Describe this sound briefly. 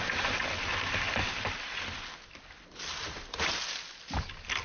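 Offroad wheelchair's tyres rolling over a rough forest track.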